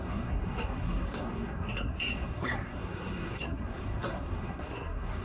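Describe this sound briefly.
Chopsticks clicking and tapping against plates and a small plastic container as small snack pieces are picked up and dropped in.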